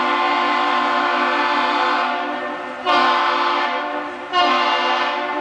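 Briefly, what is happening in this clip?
Great Lakes freighter's horn sounding three blasts.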